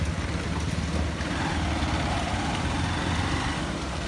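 Motorbike engine running while riding, with a steady rush of wind and road noise over the microphone.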